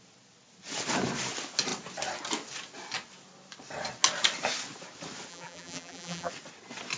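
An Irish Setter thrashing and rolling on a blanket-covered bed, starting about a second in: irregular rustling and scuffing of the bedding, with the dog's own small vocal noises.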